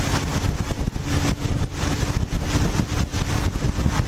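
Motorcycle riding at road speed, heard from a camera on the bike: heavy wind noise buffeting the microphone over a steady engine drone.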